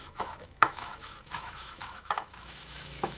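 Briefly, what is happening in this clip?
Kitchen knife chopping green onions on a bamboo cutting board.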